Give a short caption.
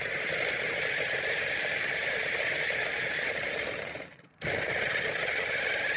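Battery-powered ride-on toy car driving: its electric drive motors and gearboxes whine steadily, with the plastic wheels rattling and scraping over the ground.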